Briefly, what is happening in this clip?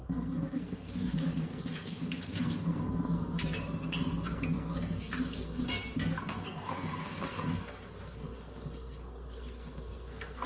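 Tap water running into a kitchen sink while dishes are washed by hand.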